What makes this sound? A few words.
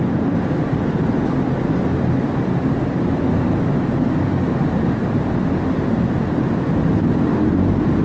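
background rumble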